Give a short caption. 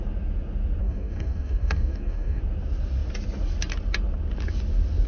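Steady low rumble inside the cabin of a moving Subaru Crosstrek: road and tyre noise from Blizzak winter tyres on a snow-covered road, mixed with the engine.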